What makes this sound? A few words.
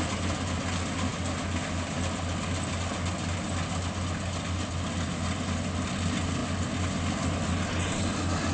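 combine harvester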